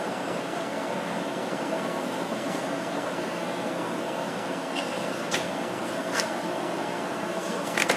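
Electric welding arc running steadily on the aluminum throwout-bearing stub of a manual transmission case, with a few sharp clicks about seven and a half seconds in.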